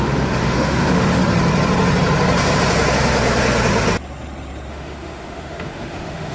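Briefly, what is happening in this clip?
Truck engine running steadily and loudly.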